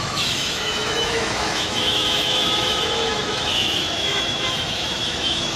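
Busy street ambience: steady road traffic noise, with vehicle horns held briefly about one and a half seconds in and again about three and a half seconds in.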